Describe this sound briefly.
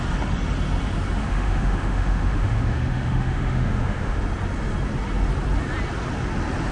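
City street traffic: cars passing through an intersection, a steady mix of engine and tyre noise with swells as vehicles go by.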